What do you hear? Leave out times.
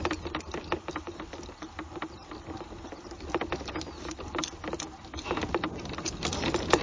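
Tramper off-road mobility scooter driving over rough moorland ground: its electric motor runs with a steady whine while the scooter rattles and knocks over the bumps.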